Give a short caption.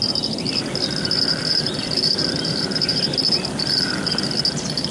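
Steady high-pitched insect trilling.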